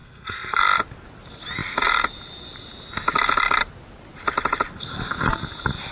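Four short bursts of rapid ticking from a tool working wood, about one every second and a half, with a single sharp click near the end.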